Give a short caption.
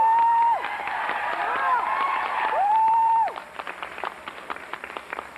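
Audience applauding.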